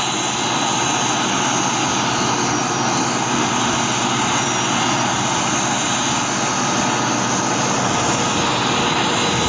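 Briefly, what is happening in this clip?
Boeing CH-47 Chinook helicopter's turbine engines running on the ground.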